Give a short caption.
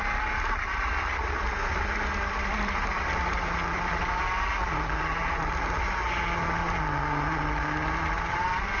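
TM K9C 125cc two-stroke KZ gearbox kart engine at high revs, heard from on board the kart.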